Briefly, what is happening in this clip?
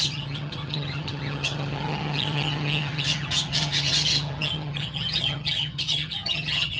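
A flock of budgerigars chattering, with rapid overlapping chirps and squawks throughout.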